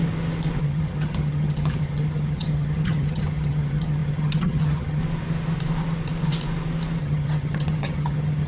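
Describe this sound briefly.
Irregular clicks of a computer mouse and keyboard being worked, a few of them louder, over a steady low hum.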